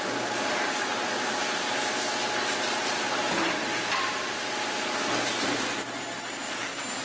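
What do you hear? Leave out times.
Induction forging furnace line running: a steady, loud noisy hum with a few short metallic knocks from the billet feed.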